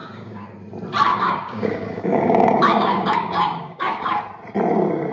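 A dog growling, with runs of short, sharp barks through it.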